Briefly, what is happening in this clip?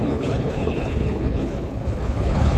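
Low, steady rumble of motor vehicles on a city street.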